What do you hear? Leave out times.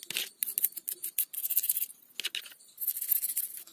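Small brush scrubbing the petrol-wet main body of a Bajaj three-wheeler carburetor: many short, scratchy strokes at an irregular pace, as dirt is cleaned out of its passages.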